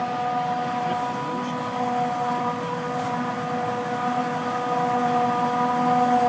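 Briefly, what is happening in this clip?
Claas Jaguar 850 forage harvester chopping maize for silage: a steady, even machine whine with a hiss building over it, growing steadily louder.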